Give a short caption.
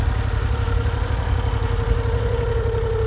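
1991 Honda Acty kei dump truck's three-cylinder engine running.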